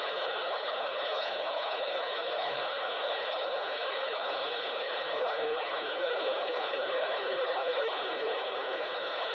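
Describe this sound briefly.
Steady, narrow-band hiss like radio static.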